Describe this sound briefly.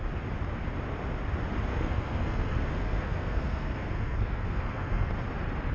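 Steady rush of wind over the microphone of a moving motorcycle, with engine and road noise underneath.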